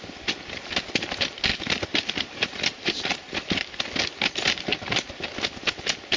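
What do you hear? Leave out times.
Footsteps crunching on the loose stone ballast of a railway track, a steady walking rhythm of sharp gravelly steps.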